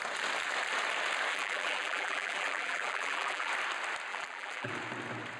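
Audience applauding, many hands clapping together; it starts suddenly and slowly fades out.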